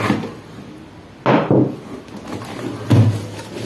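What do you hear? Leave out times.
Utility knife slitting the packing tape on a cardboard box.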